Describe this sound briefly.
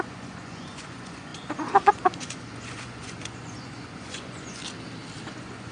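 Chickens clucking softly close by, with a few sharp clicks between the clucks.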